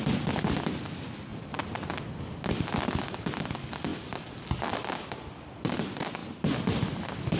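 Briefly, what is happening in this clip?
Fireworks display: aerial shells bursting in rapid, overlapping bangs and crackles.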